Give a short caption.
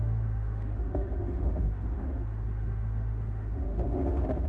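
Hyundai Genesis Coupe 3.8 V6 running through ported heads, long-tube headers and a homemade square steel muffler, an exhaust note the owner likens to a boxer engine.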